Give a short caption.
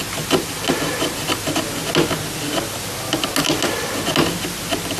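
Small metal hand tool clicking and scratching irregularly against the broken copper traces of a TV panel's COF flex cable, as the water-damaged traces are worked on for reconnection.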